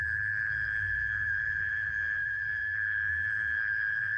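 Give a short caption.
A night insect calling in one unbroken, steady high-pitched trill, over a low rumble.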